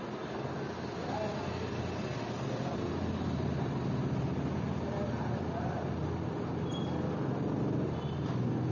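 A steady low rumble of background noise with faint, indistinct voices, swelling a little near the end.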